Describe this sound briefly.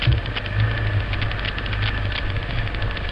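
1970s Honda XL trail bike's single-cylinder four-stroke engine running as the bike rides a rough dirt trail, with frequent small clicks and rattles as it bumps over the ground.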